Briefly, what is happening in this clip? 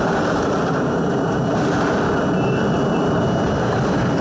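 R42 subway train running through a tunnel: a loud, steady roar of wheels and motors, with a faint thin whine held steady above it.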